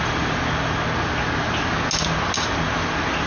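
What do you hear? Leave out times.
A few light clinks of a utensil against a ceramic plate and a metal sheet tray as roasted vegetables are set down: four short, sharp clicks over a steady background hum.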